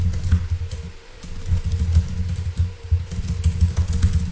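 Typing on a computer keyboard: a quick, uneven run of key presses, with a brief lull about a second in.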